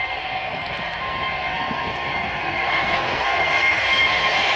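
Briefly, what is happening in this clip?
Airbus A380's four Rolls-Royce Trent 900 turbofans at takeoff power, a jet noise with steady whining tones.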